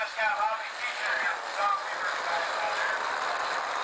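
Radio-controlled model airplane's engines running steadily as the model touches down and rolls along the runway, with a man talking over it in the first couple of seconds.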